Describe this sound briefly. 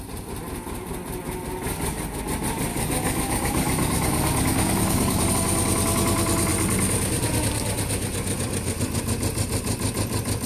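Bolinder-Munktell Victor 230 tractor engine idling with a steady, even pulsing beat.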